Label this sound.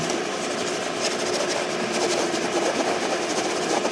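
air blow gun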